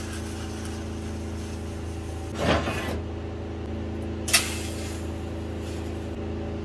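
Steady electrical hum of a TIG welding machine, broken about two and a half seconds in and again near the end by short noisy bursts, with a single sharp click in between, as a steel drum on a steel bench is tack-welded and turned by hand.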